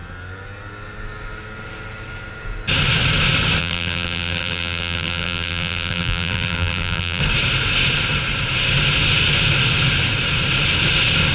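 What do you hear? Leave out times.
Motor scooter's small engine running as it is ridden.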